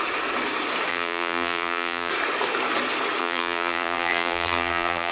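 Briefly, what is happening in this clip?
Grated carrots cooking with ghee and sugar in an open non-stick kadai, bubbling and sizzling as a steady watery hiss with a few small pops. The sugar has let out its water, and the halwa is boiling down uncovered so that the liquid dries off.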